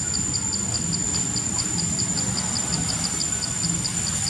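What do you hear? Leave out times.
Insects calling.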